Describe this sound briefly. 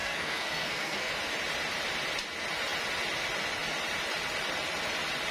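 Band sawmill running without cutting, a steady loud mechanical whir and hiss from its motor and moving blade.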